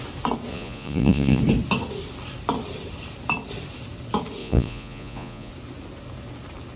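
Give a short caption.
Beaten egg sizzling in hot oil in a wok, with a metal ladle knocking and scraping against the wok as the egg is stirred. The sizzle is steady.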